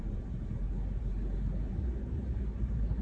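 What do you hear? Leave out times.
Car cabin noise while driving on a wet road: a steady rumble of engine and tyres that changes in level abruptly several times.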